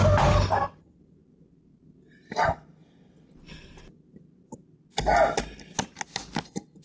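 Close handling noise on a doorbell camera's microphone: a loud rubbing thump as a hand grabs at the unit, then, about five seconds in, a quick run of sharp clicks and taps as her hand with a lighter comes right up against the camera.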